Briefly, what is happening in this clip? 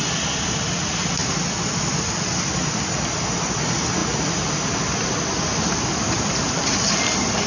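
Insects trilling steadily at one high pitch over a low, steady rumble.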